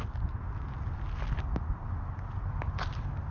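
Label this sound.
footsteps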